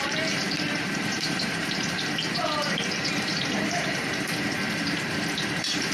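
Sliced garlic and shallots sizzling in a wok, with a metal spoon clicking and scraping against the pan now and then; the sound cuts off suddenly near the end.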